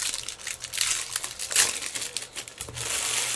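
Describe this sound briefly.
Foil trading-card pack wrappers being torn open and crumpled by hand, crinkling in several stretches.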